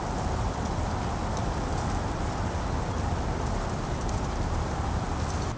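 Wind moving through dry silver grass and goldenrod: a steady rustling hiss with faint crackles and a low wind rumble on the microphone. Near the end it cuts to a duller, quieter outdoor ambience.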